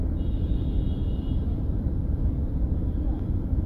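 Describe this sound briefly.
Steady low rumble of road and engine noise from a vehicle driving along a city road.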